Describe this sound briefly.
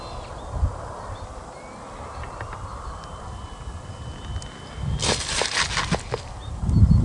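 Wind rumbling on the microphone while the RC wing's electric motor is switched off, so no motor sound is heard.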